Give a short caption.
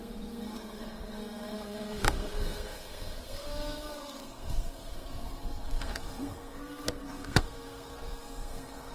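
DJI Mini 3 Pro quadcopter's propellers buzzing in flight, the pitch rising and falling as the drone changes speed, over a low rumble, with a few sharp clicks.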